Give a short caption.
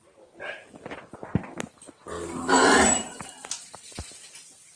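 Gir cattle in a shed.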